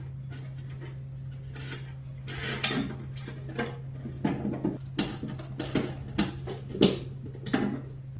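Handling noise as a stereo receiver unit is fitted into the top of a painted steel ammo can: a run of taps, knocks and scrapes of metal and plastic, with rustling of wires, starting about one and a half seconds in and stopping about a second before the end, over a steady low hum.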